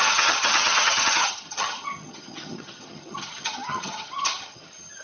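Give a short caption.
An eight-week-old Belgian Malinois puppy gives a long string of short, high yips and whines, each falling in pitch.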